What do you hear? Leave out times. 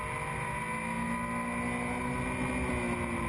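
Onboard sound of a racing motorcycle at speed on a circuit.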